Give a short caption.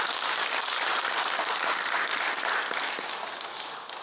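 Audience applauding.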